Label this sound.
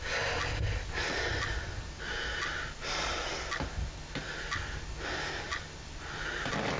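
clock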